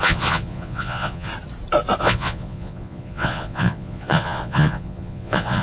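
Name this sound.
breathing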